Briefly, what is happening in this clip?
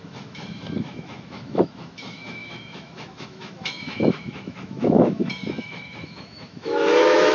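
Southern Railway 2-8-0 steam locomotive No. 630 approaching.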